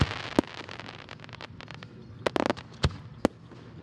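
Aerial fireworks: the crackle of a burst fading out at the start, then a few sharp bangs of shells, in two pairs about half a second apart, with a brief rattle of crackles between them.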